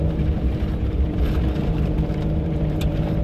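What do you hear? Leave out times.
A lifted 1992 Toyota 4Runner driving slowly over a dirt trail, heard from inside the cab: a steady low rumble of engine and tyres on dirt, with the engine note rising and falling. Occasional knocks and rattles come as the truck goes over bumps.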